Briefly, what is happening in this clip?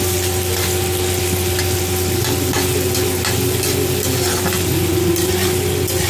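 Sliced onions and green chillies sizzling in hot oil in a steel pan, with a steady frying hiss. A metal spatula stirring them clinks and scrapes against the pan now and then.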